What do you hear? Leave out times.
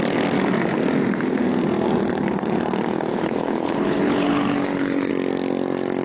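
Several four-stroke racing kart engines buzz steadily as a pack of karts runs round the track.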